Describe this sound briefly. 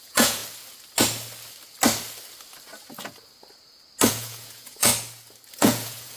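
Wood being chopped with a blade.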